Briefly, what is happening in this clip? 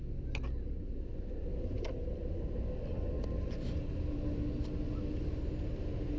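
Steady low rumble of a car ferry's engines under way.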